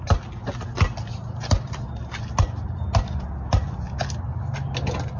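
A soccer ball bounced on a concrete driveway: six bounces a little under a second apart, stopping about three and a half seconds in.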